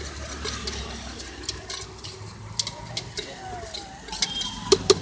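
Metal spoon clinking and scraping against a steel tumbler as bhel puri is mixed, a run of quick clicks with two sharp, loud taps near the end, over a low steady traffic rumble.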